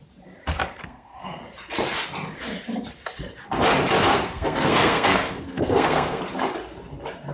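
A dog barking, several barks in a row.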